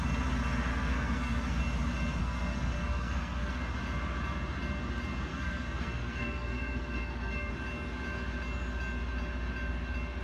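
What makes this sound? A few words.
train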